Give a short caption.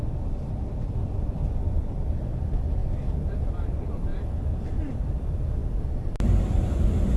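Steady low rumble of road and engine noise inside a moving bus.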